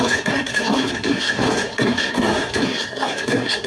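A metal spoon stirring groundnuts in an aluminium pan on the stove, the nuts rattling and scraping against the metal in quick, irregular strokes.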